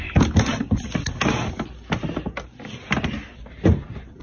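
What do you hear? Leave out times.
Handheld phone and objects being handled, with scattered knocks, bumps and rustling, and a few short breathy hisses.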